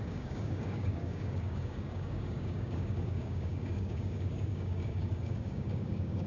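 Toy train running, heard from aboard an open coach: a steady low rumble.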